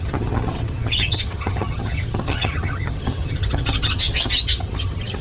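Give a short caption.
Budgerigars chirping.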